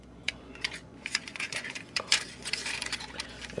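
Two small die-cast metal model cars being handled and shifted in the hands, giving a run of light, irregular clicks and taps as they knock against each other and the fingers.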